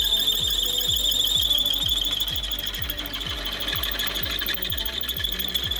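Drill press bit cutting into a metal motor-mount plate, a loud, steady high-pitched squeal with rapid chatter as the bit bites the metal.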